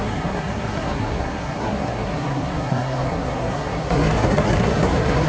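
Ford Econoline van cruising at expressway speed, heard from inside the cab: a steady drone of engine and road noise with a low hum. It gets louder about four seconds in.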